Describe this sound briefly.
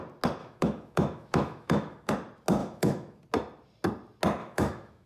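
Hammer driving small finish nails into the base of a wooden support post.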